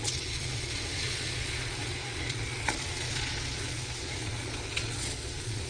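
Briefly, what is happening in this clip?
Raw shrimp frying in olive oil in a nonstick skillet.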